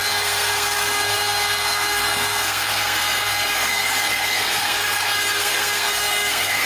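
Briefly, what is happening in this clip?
Small handheld heat tool running steadily, its fan blowing hot air with a high whine over the noise, drying wet paint on a wooden surface.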